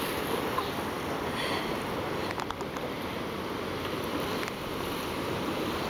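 Steady rush of ocean surf washing over the shore, with a few light splashes of feet kicking through the shallow water.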